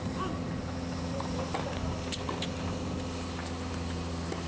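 Tennis ball being hit back and forth on a hard court: a few sharp pops of ball on racket and court, clearest a little after two seconds in and again near the end, over a steady low engine-like hum.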